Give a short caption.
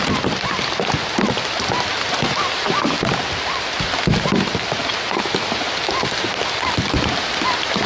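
Rain falling on reeds and leaves: a steady hiss with many close, irregular drop hits.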